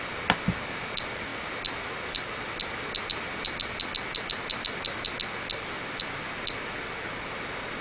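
A run of 20 short, high-pitched camera-trigger ticks, one per photo. They start slowly, come quickly in the middle at about five a second and slow again near the end, which is a time-warp time-lapse following an S-shaped rate curve. A quick double click comes just before the run.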